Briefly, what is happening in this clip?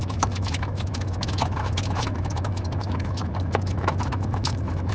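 Handling noises of a tubular tyre being worked onto a carbon rim lined with gluing tape: scattered rubbing, scuffing and small clicks, with the crinkle of the tape's plastic backing.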